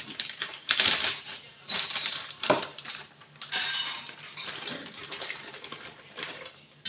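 Irregular clicks and plastic rustling as a plastic container of chopped papaya is handled and the pieces are tipped into a glass blender jar. The blender is not running.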